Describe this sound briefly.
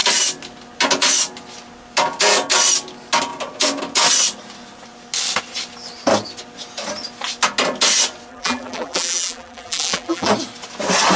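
Cordless drill run in many short bursts, one after another, driving out sheet-metal screws from a furnace cabinet's panels.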